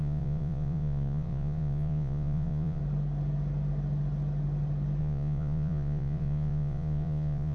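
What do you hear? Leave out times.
A steady low hum with a deeper rumble beneath it, unchanging in pitch and level.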